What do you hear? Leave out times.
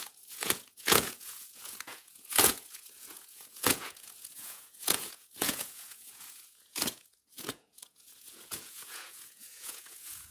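Plastic protective film and packaging being torn and crumpled by hand, a quick irregular run of rustles and sharp rips.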